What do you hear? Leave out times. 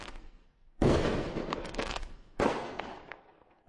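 Fireworks going off.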